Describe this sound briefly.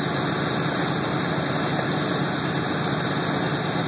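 Boeing B-17 Flying Fortress's Wright Cyclone radial engines running steadily at idle.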